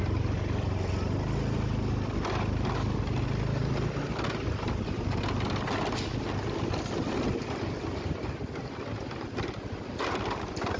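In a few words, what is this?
motorbike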